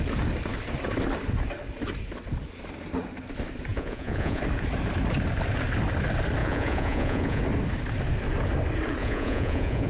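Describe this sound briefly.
Wind rushing over the microphone, with a mountain bike's tyres rolling fast over dirt and loose gravel and the bike rattling over bumps.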